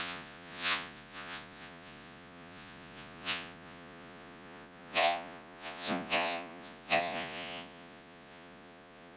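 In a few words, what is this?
knife chopping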